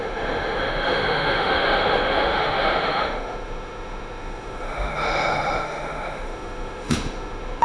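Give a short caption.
A sleeping man's slow, heavy mouth breathing.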